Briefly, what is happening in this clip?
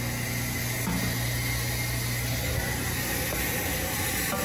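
Toilet tank refilling after a flush: water hissing steadily through a Fluidmaster 400 fill valve over a constant low hum.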